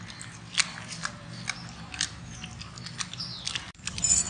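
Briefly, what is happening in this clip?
People biting and chewing crispy fried chicken fingers: scattered short crunches.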